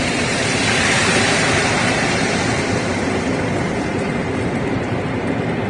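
Sauce poured into a hot wok, rising to a loud sizzle about a second or two in, then easing to a steady sizzle.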